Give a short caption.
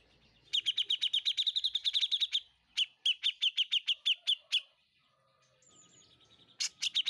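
Grey-cheeked bulbul (cucak jenggot) singing in loud bursts of rapid chattering trills.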